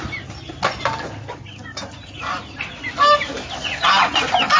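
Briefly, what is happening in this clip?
A flock of chickens clucking.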